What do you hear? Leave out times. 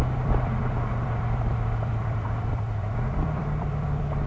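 Exhaust of a 2006 Mercedes-Benz CLS55 AMG's supercharged 5.4-litre V8, heard at the rear exhaust tips while driving at a steady low engine speed.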